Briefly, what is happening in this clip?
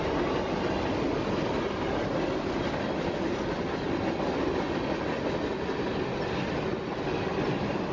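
CSX freight train's boxcars and hopper cars rolling past at a grade crossing: a steady, loud rumble of steel wheels on the rails.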